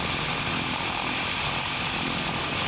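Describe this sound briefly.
Twin turboprop engines of a de Havilland Canada DHC-6 Twin Otter running as it taxis close by: a steady propeller drone with a constant high turbine whine.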